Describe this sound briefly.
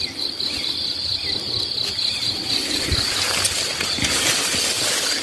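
Insects trilling steadily in a high, rapidly pulsing chorus.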